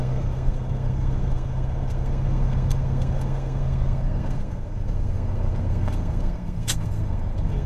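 Peterbilt 379 semi truck's diesel engine running steadily under way, heard inside the cab. Its note changes about halfway through, and a single sharp click comes near the end.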